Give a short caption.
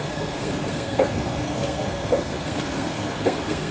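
Steady rush of pumped water pouring down a drainage channel over a fish net, with a motor pump running underneath. A few small splashes as hands work in the water.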